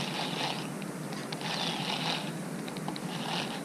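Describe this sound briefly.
Baitcasting reel being cranked in spurts, its gears whirring with each run of handle turns as line is retrieved.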